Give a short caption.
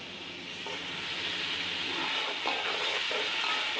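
Onion, tomato and chicken masala frying in oil in a pot, sizzling steadily while a spoon stirs it, with short scrapes and clicks of the spoon against the pot.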